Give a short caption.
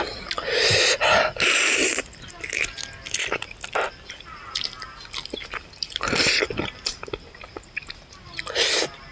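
A person chewing and biting fried pig feet with rice, close to the microphone: wet chewing and crunches mixed with sharp clicks, coming in irregular spells with short pauses.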